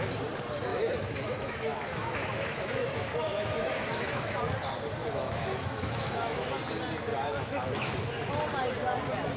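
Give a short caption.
A basketball bouncing on a hardwood gym floor amid indistinct overlapping chatter from players and spectators, echoing in a large gym.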